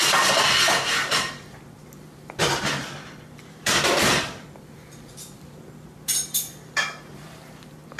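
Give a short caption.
A toddler's hands knocking and scraping in a plastic feeding bowl as she picks out macaroni with her fingers.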